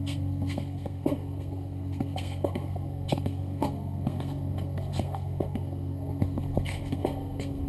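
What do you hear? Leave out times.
Tennis ball struck by rackets in a baseline rally.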